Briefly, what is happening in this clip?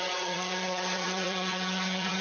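Random orbital sander running steadily with a constant hum as it sands a bare oak desktop with 120-grit paper.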